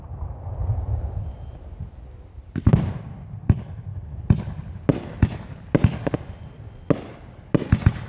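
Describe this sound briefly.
Aerial fireworks bursting overhead.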